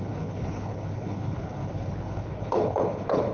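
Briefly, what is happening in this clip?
Pen tip tapping and stroking on the glass screen of an interactive whiteboard while handwriting.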